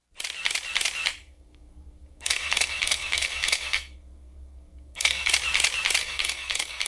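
SLR camera shutter firing in continuous bursts: three runs of crisp clicks at about three a second, each run longer than the one before.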